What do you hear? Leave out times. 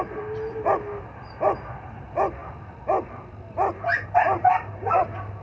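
Belgian Malinois barking repeatedly at a helper holding a bite sleeve, as in protection training.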